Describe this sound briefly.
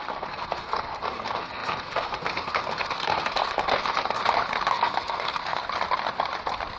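Hoofbeats of a group of loose horses running along a wet tarmac street.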